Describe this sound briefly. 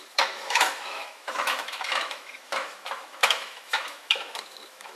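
Hands working inside an opened CD boombox, handling its plastic chassis and circuit board and unplugging cable connectors: a run of irregular clicks, taps and light rattles.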